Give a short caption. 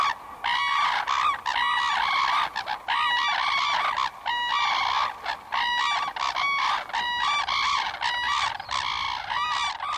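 A flock of red-crowned cranes calling, with many loud, repeated calls overlapping, given with bills pointed skyward in unison-call display.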